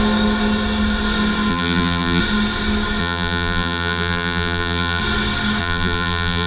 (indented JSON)
{
  "title": "Akropolis, Karaliaus Mindaugo pr., Kaunas, Lithuania - AKROPOLIS parking lot drone",
  "date": "2019-12-19 19:00:00",
  "description": "Dual contact microphone recording of a metal railing inside a large multi-storey parking lot of AKROPOLIS supermarket. Persistent traffic hum resonates through the railing, cars are going over bumps, and other sounds.",
  "latitude": "54.89",
  "longitude": "23.92",
  "altitude": "28",
  "timezone": "Europe/Vilnius"
}